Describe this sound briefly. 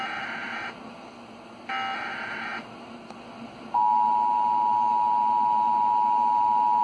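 Emergency Alert System alert tones.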